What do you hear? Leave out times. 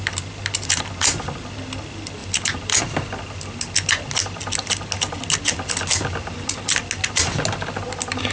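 A lock pick being zipped out across the four pin tumblers of a cheap padlock, over and over: many sharp, irregular clicks and snaps, in small clusters with short pauses as the tension is reset.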